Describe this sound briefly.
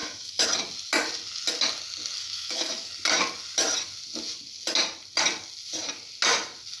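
Cubes of cottage cheese being stirred and fried in hot oil in a pan.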